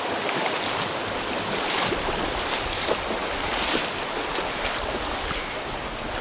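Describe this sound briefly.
Mountain river rushing, a steady dense water noise.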